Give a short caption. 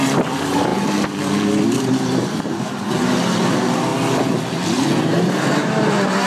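Several banger racing cars' engines running and revving round an oval track, their overlapping engine notes rising and falling without a break.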